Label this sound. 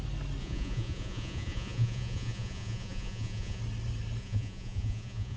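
car engine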